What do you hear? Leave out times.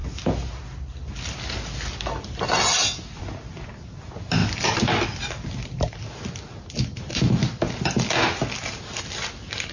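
Unpacking new purchases by hand: plastic wrapping rustling and crinkling, with cardboard boxes and packaging handled and set down on a countertop in scattered light knocks and clicks.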